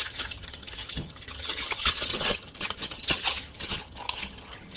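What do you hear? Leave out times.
Foil wrapper of a Pokémon trading card booster pack crinkling and tearing as it is opened by hand, a run of irregular crackles.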